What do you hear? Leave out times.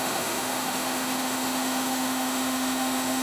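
Tool post grinder running steadily while its freshly dressed wheel rough-grinds the R8 taper on a steel arbor turning in the lathe, throwing sparks.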